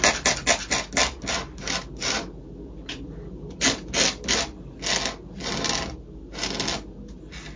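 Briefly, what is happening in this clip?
Dip pen nib scratching across paper in short ink strokes.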